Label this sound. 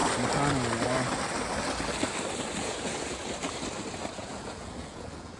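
gushing water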